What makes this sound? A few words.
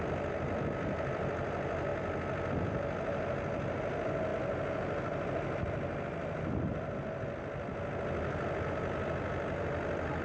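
tractor thresher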